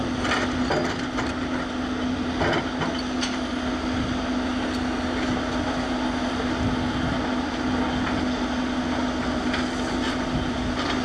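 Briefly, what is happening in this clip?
Diesel tracked excavators and an articulated dump truck working.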